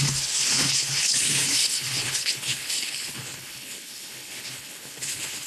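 Footsteps crunching in snow with the rustle of a padded snowsuit, as a person walks about close by, at an irregular pace.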